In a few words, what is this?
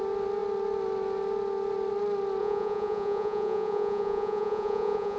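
quadcopter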